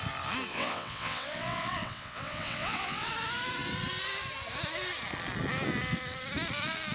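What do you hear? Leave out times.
Nitro RC car engines (small glow-fuel two-strokes) revving hard, the pitch rising and falling as the cars accelerate and slow. More than one engine sounds at once, their pitches crossing.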